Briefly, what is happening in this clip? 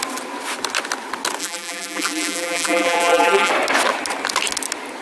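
Hands feeding wiring through a gap in the plastic centre-console trim of a car, with many irregular sharp clicks, rustling and plastic creaks as cables and trim are handled.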